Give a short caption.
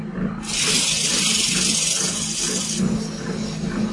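Electric motor humming steadily as it spins a brass-rimmed disc, with sandpaper hissing against the turning metal.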